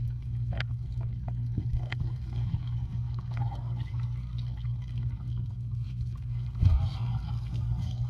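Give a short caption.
Swimming pool water heard from underwater: a steady low hum with muffled bubbling and scattered small knocks.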